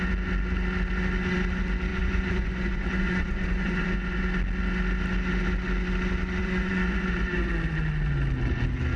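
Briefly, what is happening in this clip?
Two-stroke Vortex ROK kart engine at racing speed, heard on board: the note drops as the kart brakes into corners and climbs again on the exits.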